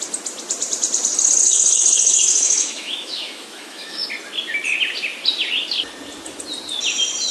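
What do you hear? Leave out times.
Birds chirping and singing: many quick, high, falling chirps.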